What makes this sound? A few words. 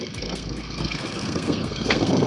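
wind noise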